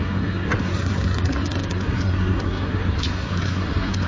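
A steady low mechanical hum and rumble, like a motor running at a distance, with a couple of faint brief clicks.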